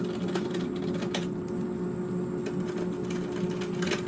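A small electric motor whirring at one steady pitch, with light clicks and rattles over it, cutting off suddenly near the end.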